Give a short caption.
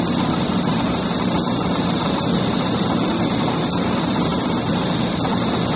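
Crickets singing: steady high trills.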